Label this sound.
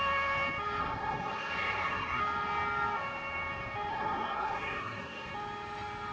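siren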